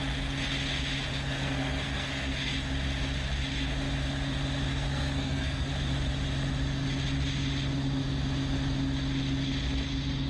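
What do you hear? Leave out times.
Helicopter in flight, heard from a camera mounted on its outside: a steady engine and rotor hum with a fast low beat from the blades.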